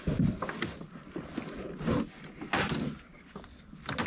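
Handling noise in a fishing kayak: a few short, sharp knocks and rustles as a caught bass is lifted and shifted in the hands, the loudest knock a little past halfway.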